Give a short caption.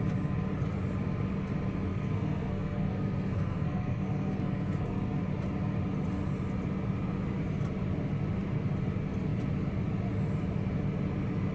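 Farm tractor's diesel engine heard inside the cab, working under load while towing a stuck tractor out of a soft field.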